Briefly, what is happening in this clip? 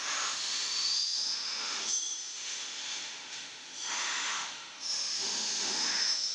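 Loud, continuous factory machinery noise from aluminium metalworking.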